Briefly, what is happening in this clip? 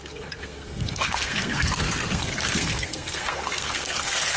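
Shallow muddy water trickling and sloshing as hands and feet work through a flooded rice-field pool groping for fish, with small splashes.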